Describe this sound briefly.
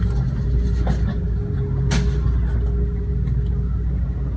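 Steady low rumble of a passenger train in motion, heard from inside the car, with scattered light clicks and rattles.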